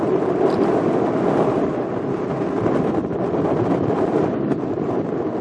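Steady noise of a boat under way: its engine's rumble mixed with wind on the microphone.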